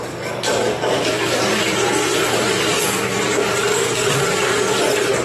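Water running and splashing, starting about half a second in and stopping shortly before the end.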